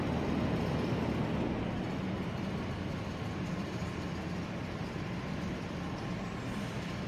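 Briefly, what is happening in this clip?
Kitchen-waste collection truck's engine running steadily as it reverses up to the receiving hopper.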